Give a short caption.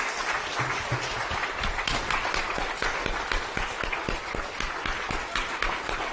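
Audience applauding.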